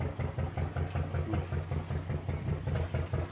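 A fishing boat's inboard engine running steadily with an even, rapid low pulse while the boat is underway.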